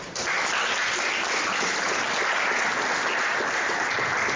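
Audience applauding in a hall, the clapping starting about a third of a second in and holding steady.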